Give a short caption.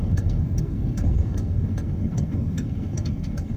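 Car engine and road noise heard from inside the cabin while driving.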